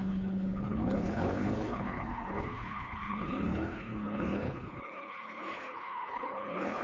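Dodge Charger's V8 engine revving up and down again and again while the tyres squeal steadily as the car is spun in a donut, heard from inside the cabin. The deep engine rumble drops away sharply about five seconds in.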